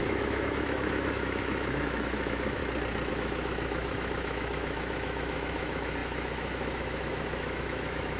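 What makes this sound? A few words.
backup alarm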